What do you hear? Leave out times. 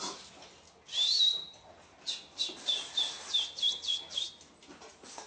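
A thin, high whistle-like call.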